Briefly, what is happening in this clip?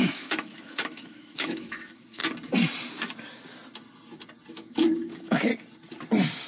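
PEX tube being worked loose and pulled out of a sewer pipe through its cleanout: a run of irregular knocks and clicks, with a few longer scrapes.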